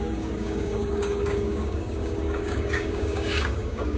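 Small desktop printer running steadily as it prints a page, its hum stopping shortly before the end.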